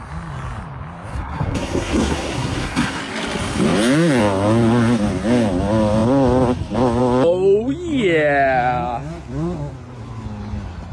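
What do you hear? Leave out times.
Motocross bike engine revving up and down through the gears on a dirt track.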